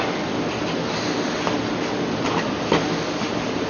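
Puzzle pieces tapping against an inset puzzle board as a toddler fits them in: two short sharp clicks about three seconds apart and a fainter tap between them, over a steady background hiss.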